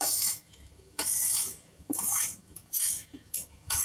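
A spoon scraping finely grated cauliflower off a paper plate into a glass bowl, in about five short strokes roughly a second apart.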